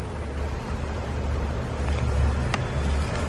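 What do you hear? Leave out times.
Low, steady rumble of night-time street traffic over snow, with a few faint clicks.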